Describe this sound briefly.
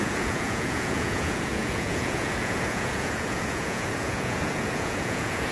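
Creek water pouring over rock chutes and small waterfalls: a steady, loud rush. The creek is running high and fast after a day of rain.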